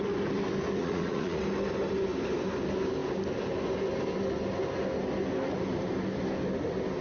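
Racing powerboat engines running flat out, a continuous drone whose pitch holds steady.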